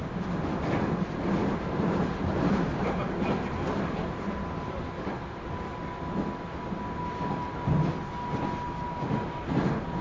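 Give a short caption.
Inside a JR 213 series electric train car (KuMoHa 213-3, a motored car) under way: steady running noise with a thin whine.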